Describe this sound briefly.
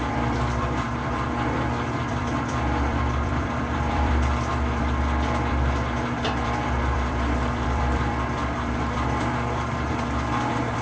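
Commercial planetary stand mixer running, its motor giving a steady hum as it mixes, with a few faint clicks.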